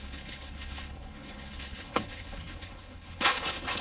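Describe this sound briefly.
Aluminium foil being crinkled and folded by hand: faint, scattered rustling and crackling.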